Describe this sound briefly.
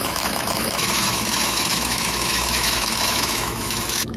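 Milk being frothed for a coffee.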